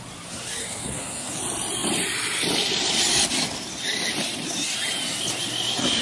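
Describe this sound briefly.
Radio-controlled Tamiya Clod Buster monster trucks running across grass, their twin electric motors and gearboxes whining steadily.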